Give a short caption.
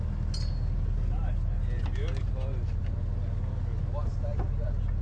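A charter boat's engine idling with a steady low drone throughout.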